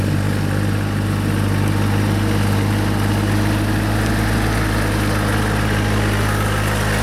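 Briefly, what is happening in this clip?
Bobcat CT230 compact tractor's diesel engine running steadily under load while its PTO-driven 60-inch King Kutter rotary mower cuts tall grass. It grows louder as the tractor approaches and passes close by.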